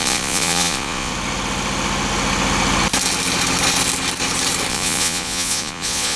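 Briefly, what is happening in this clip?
Stick (arc) welding on heavy steel.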